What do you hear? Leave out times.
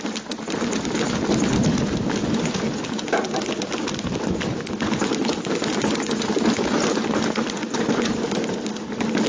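Steel hardtail mountain bike rattling over a rocky trail on a descent.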